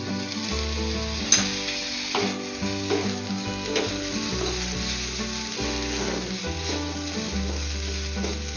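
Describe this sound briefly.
Crushed peanut chutney sizzling in hot oil in a steel kadhai as it is stirred and fried until crisp.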